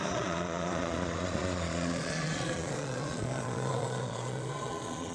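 Mercury outboard engine on an offshore racing catamaran running at racing speed as it passes by, a steady note that drops slightly in pitch about two seconds in as the boat moves away.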